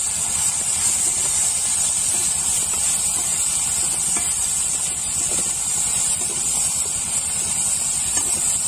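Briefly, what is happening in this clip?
Prawns sizzling in hot oil in a frying pan.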